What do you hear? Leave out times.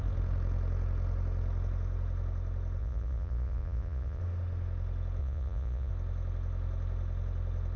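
Narrowboat's diesel engine running steadily at cruising speed, a loud low hum.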